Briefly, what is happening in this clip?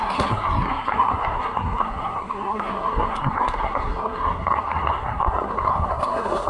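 Riding a Lectric XP folding e-bike: wind buffets the microphone in an uneven rumble over the steady sound of the tyres rolling, with scattered light clicks and rattles.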